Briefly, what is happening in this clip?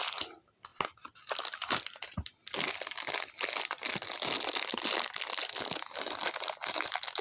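Thin clear plastic bags being crinkled and torn open by hand, an irregular rustling broken by small clicks and taps.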